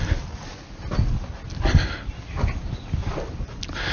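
Soft footsteps of people walking into a concrete bunker over a dirt floor, several slow steps.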